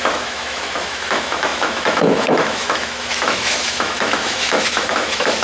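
A wooden spoon stirring a thick chili in a metal pan: irregular scraping and light knocks against the pan, two of them louder a little after two seconds in, with a low sizzle from the simmering pot. Near the end, light clinks of utensils and dishes.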